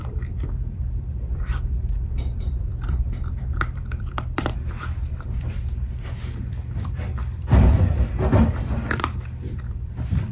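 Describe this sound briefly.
Domestic cat eating dry kibble topped with bonito flakes from a ceramic bowl.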